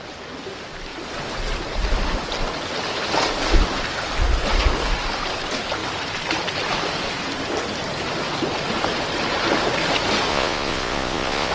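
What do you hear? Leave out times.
Sea water washing and lapping against the rocks of a narrow coastal gully, a steady watery hiss.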